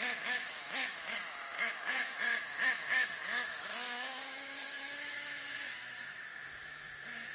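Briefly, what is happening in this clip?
Nitro RC monster truck engines, small glow-fuel two-strokes, revving as the trucks drive.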